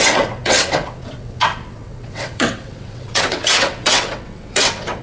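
Ratchet wrench clicking in about ten short bursts as it turns bolts into a snowblower's plastic housing.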